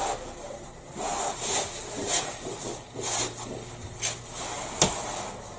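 Rustling and handling noises from a roller blind being turned over in the hands, with one sharp tap about five seconds in.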